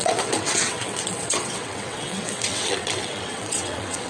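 A few faint, scattered clicks and taps of kitchen utensils and spice containers being handled while spice powders are added to a bowl.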